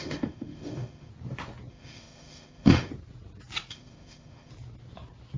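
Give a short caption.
Sharp plastic clicks and light knocks from handling the hot glue gun's trigger and feed mechanism while its small spring is being fitted.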